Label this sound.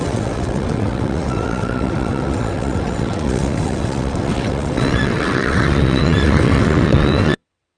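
wind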